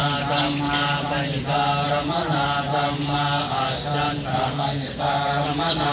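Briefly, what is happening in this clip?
Theravada Buddhist monks chanting Pali verses in unison: a steady, low, continuous drone of male voices moving syllable by syllable on one pitch.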